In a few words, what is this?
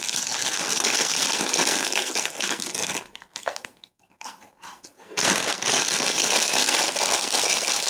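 snack bag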